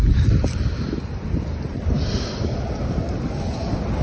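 Wind buffeting the microphone: an uneven low rumble with no other distinct sound.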